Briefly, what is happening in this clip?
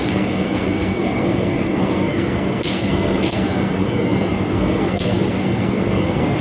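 Hairdressing scissors snipping through hair in a few crisp, separate snips.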